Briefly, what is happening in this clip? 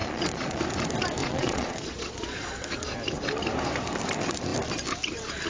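A person blowing long breaths into a smouldering moss tinder bundle to coax the ember into flame.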